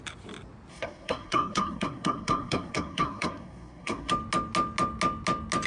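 Hammer striking a steel drift against the hub's lock washer to knock its tab back: two runs of quick, ringing metal-on-metal blows, about four or five a second, with a short pause between.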